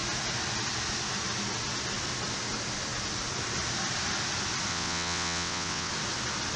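Steady, even hiss of air moving through a greenhouse, the kind a circulating fan makes, unchanging throughout.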